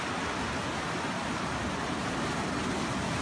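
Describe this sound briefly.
Ocean surf surging through a rock channel and washing over flat shoreline rocks: a steady rush of breaking water and foam.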